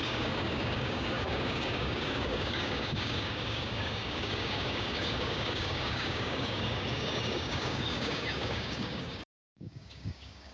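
Container freight train's wagons rolling past, wheels clacking over rail joints in a steady rhythm as the brake van goes by at the tail. The sound cuts off suddenly about nine and a half seconds in, and a much quieter outdoor background follows.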